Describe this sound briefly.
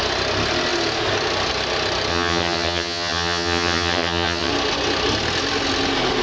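Caterpillar crawler dozer's diesel engine running steadily under load as the machine climbs over a dirt pile on its steel tracks.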